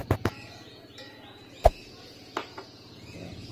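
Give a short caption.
Hammer striking a punch on the valve of a steel LPG cylinder to knock the cylinder's original valve loose.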